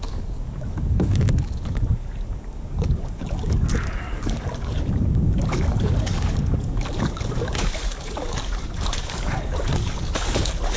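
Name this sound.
water splash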